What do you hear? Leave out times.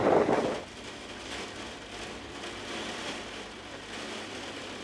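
Gusty wind buffeting the microphone over surf breaking on a beach.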